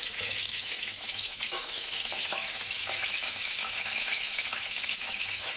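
Hilsa fish heads frying in hot mustard oil in a metal wok: a steady sizzling hiss, with a few scrapes of a metal spatula on the pan as the pieces are lifted out. The sizzle fades out near the end.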